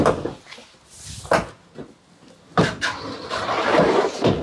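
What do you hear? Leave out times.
Heavy plastic DECKED drawer being worked into its housing in a pickup bed: a series of knocks and clunks.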